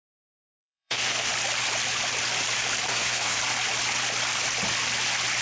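Artificial rock waterfall spilling into a swimming pool: a steady, even rush of falling, splashing water that starts about half a second in.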